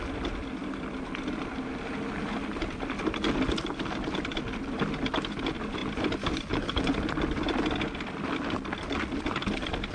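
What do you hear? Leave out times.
Electric mountain bike ridden fast over a rough, rocky trail.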